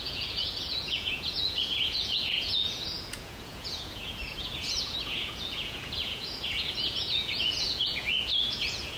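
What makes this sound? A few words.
bird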